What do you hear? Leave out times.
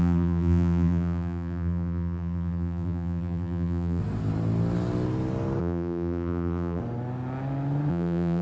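Car engine accelerating hard: its note climbs steadily in pitch, drops sharply at an upshift, climbs again.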